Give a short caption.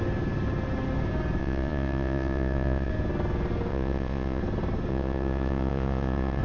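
Turbine helicopter in flight, heard from inside the cabin: a steady high whine over a dense, low, rapid beat from the rotor.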